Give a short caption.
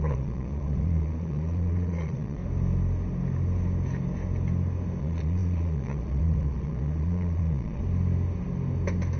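A motor running steadily with a low, evenly pulsing drone throughout, with a few sharp clicks over it.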